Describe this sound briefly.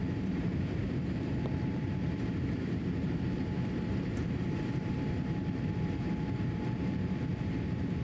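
Cabin noise inside a Boeing 787-8 airliner on its descent to land: a steady, even roar of engines and airflow, with a faint steady whine above it.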